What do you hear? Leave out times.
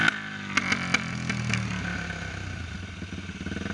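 Sport quad's single-cylinder engine pulling through the gears at speed, revs rising and falling again and again over a steady wind rush.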